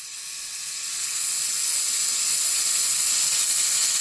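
Electric tattoo machine buzzing steadily, fading in over the first couple of seconds and then holding.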